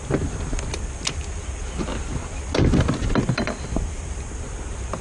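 A few light knocks and clicks from fishing tackle being handled on a boat, a small cluster of them about three seconds in.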